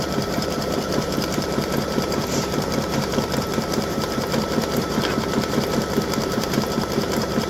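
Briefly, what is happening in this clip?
Baby Lock Visionary embroidery machine running, stitching a satin-stitch border: a fast, even needle rhythm with a steady tone underneath, unbroken throughout.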